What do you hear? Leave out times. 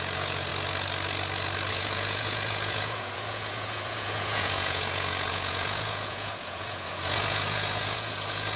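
Tractor diesel engine labouring under the load of a fully laden sugarcane trailer, strained hard enough that the front wheels lift off the ground.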